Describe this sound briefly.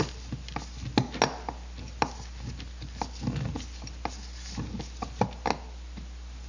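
Irregular metal clicks and taps from a screwdriver working the throttle butterfly screws and from handling the Zenith-Stromberg CD-175 carburetor body, over a steady low hum.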